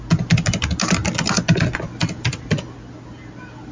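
Computer keyboard typing: a quick run of key clicks that stops about three seconds in.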